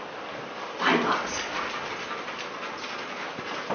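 A large dog whimpering while held in a sit-wait, eager to be released to search; the loudest whimper comes about a second in.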